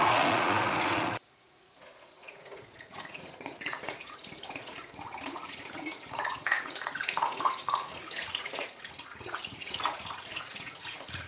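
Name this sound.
knife sharpening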